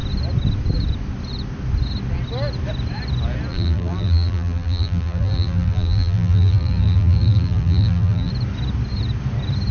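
Field insects chirping in a steady repeating pattern, about two short trilled chirps a second, over a low rumble of wind on the microphone, with faint distant voices.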